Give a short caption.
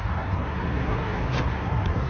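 Small plastic clicks from a 9006 headlight bulb and its socket being handled.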